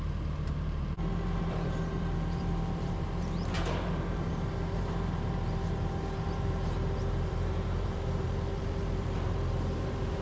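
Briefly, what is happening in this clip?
Kubota SVL75-2 compact track loader's four-cylinder diesel engine running steadily under load as it lifts and carries a grain bin on its forks.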